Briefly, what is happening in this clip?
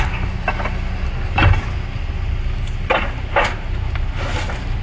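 Concrete barrel roof tiles knocking together as they are set down in stacks on the roof, about six sharp clacks spread unevenly, over a steady low hum.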